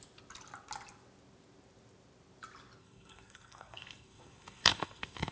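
Soda poured from a plastic bottle into a cup, a faint short trickle and splash early on. About four and a half seconds in, a quick run of sharp plastic clicks and knocks as the bottle is handled and its cap screwed on, the loudest sounds here.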